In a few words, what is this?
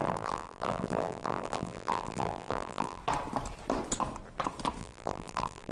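horse hooves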